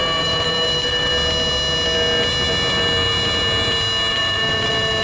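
Cyclone F5D pylon racer's Neu 1115 electric motor and 5.2x5.2 Graupner propeller on a static ground run at high throttle: a loud, steady high-pitched whine with several tones. The pitch drops slightly near the end as the 4S battery voltage sags under the heavy current draw.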